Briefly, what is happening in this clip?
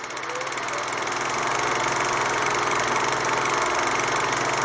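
A running film projector, a steady mechanical noise.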